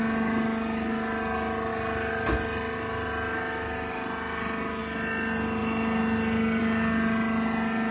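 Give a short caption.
Wood-chip baler's motor and hydraulic pump running with a steady, even hum.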